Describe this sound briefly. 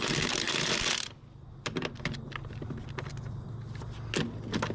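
Cordless impact wrench hammering on the rusted lug nuts of a century-old cast Dayton-style wheel hub, in several rattling bursts.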